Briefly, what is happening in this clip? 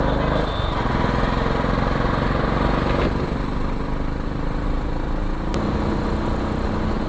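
Royal Enfield Classic 350's single-cylinder engine running through its aftermarket silencer while the bike is ridden.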